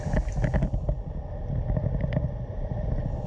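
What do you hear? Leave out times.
Water swirling in a vortex, heard from a camera submerged in it: a steady low churning rumble with a faint steady hum.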